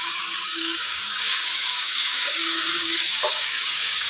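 Steady sizzle of chopped onion, capsicum, carrot and corn frying in oil in a non-stick pan with tomato puree. A wooden spatula starts stirring near the end.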